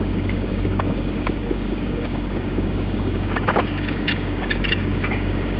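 Small hardware parts of a graphics-card cooler being handled and fitted: scattered light clicks and taps, one louder tap about three and a half seconds in, over a steady low hum.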